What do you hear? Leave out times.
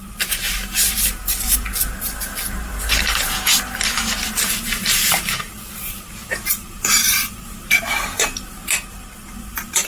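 Baking parchment rustling and crinkling as puff pastry is folded, pinched and moved about on it by hand, in many short, irregular rustles with a few sharper taps, over a faint low hum.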